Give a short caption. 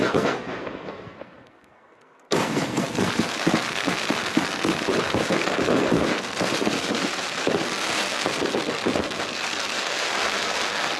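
239-shot compound fireworks cake firing: one burst that dies away, a short lull.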